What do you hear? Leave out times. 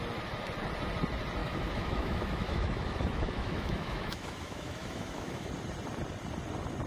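Steady wind rushing over the microphone with the running of a small motorcycle engine underneath, as the bike rides along a narrow road.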